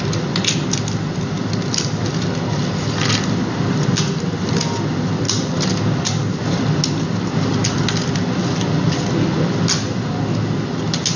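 Crisp fried papads being snapped and crumbled by hand, giving irregular sharp cracks and crackles over a steady low background hum.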